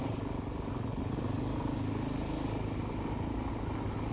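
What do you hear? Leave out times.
Dual-sport motorcycle engine running while riding along, loud and steady.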